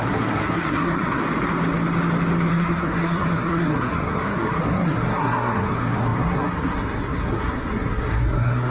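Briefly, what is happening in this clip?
WWII half-track's engine running as it drives slowly across gravel, its note rising and falling with the throttle.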